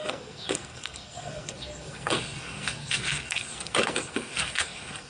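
A few faint, scattered clicks and knocks of a large plastic bottle being handled and set upright on soil.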